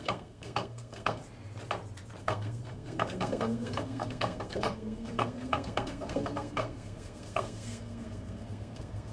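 Bristle brush dabbing oil paint onto a stretched canvas on an easel: a run of irregular soft taps, several a second. A faint wavering tone sits underneath through the middle.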